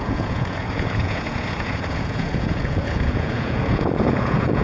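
Wind buffeting the microphone of a 360 camera carried along on a moving electric unicycle: a steady rushing noise, with two short, louder gusts a little after four seconds in.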